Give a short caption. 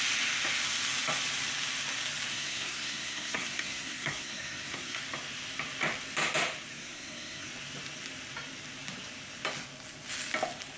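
Onions sizzling in a stainless steel skillet.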